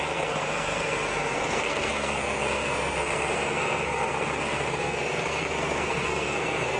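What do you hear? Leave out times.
Stump grinder's engine running while its spinning cutter wheel grinds into a tree stump, throwing wood chips. The engine note dips and recovers several times as the wheel bites under load.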